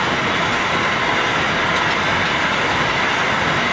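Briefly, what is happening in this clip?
Freight train wagons rolling past: steel wheels on the rails making a steady rumble, with clicking over the rail joints and a thin, faint wheel squeal.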